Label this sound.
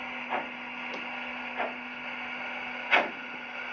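model train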